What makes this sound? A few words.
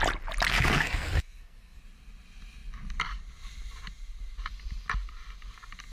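wind and splash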